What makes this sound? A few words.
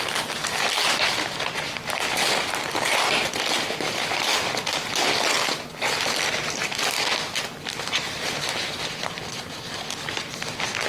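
paper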